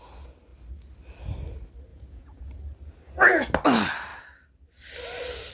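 A man's effortful vocal sounds: breathy puffs, then a loud cry falling in pitch about three and a half seconds in, followed by a long hissing exhale.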